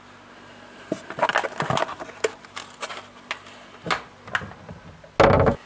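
Handling noise: crackling rustles with sharp clicks and scrapes, then a single loud heavy thump about five seconds in, the loudest sound.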